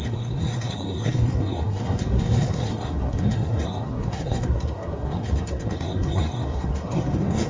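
Steady low rumble of a passenger train running along the line, heard from inside the carriage. A faint high-pitched chirping comes and goes over it.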